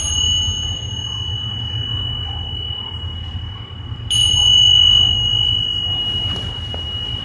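Tingsha cymbals struck together twice, about four seconds apart; each strike gives a high, clear ring that sustains and slowly fades.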